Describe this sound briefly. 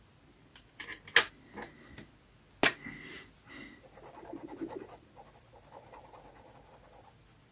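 Felt-tip pens scratching on sketchbook paper in short strokes as a small drawing is coloured in, with a few sharp clicks between strokes.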